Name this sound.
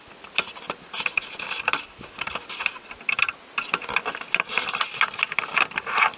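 clicking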